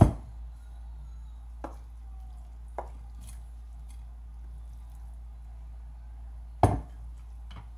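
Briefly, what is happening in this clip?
Spatula and spoon knocking and scraping against a stainless steel pot and a wire mesh strainer while cooked mash is scraped out of the pot into the strainer.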